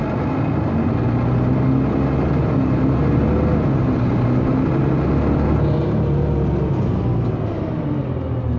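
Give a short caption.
Mercedes-Benz Citaro O530G articulated bus's diesel engine idling steadily.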